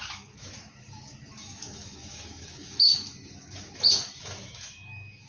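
Caged budgerigars chirping: two loud, short, high chirps about a second apart near the middle, with softer chirps around them. A short rustle comes at the start.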